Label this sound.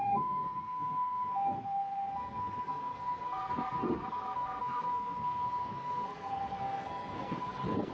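siren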